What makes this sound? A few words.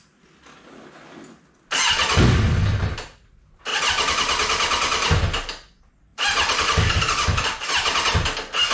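motorcycle starter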